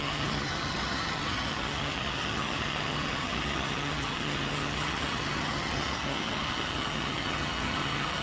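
Pen-style cartridge tattoo machine running with a steady electric hum as it drives red ink into the skin.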